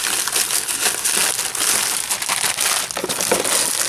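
Plastic packaging inside a figure box crinkling and crackling as a hand pulls at it, in a continuous run of sharp rustles.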